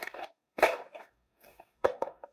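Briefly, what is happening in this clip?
Hard pink plastic toy piece handled and rubbed close to the microphone.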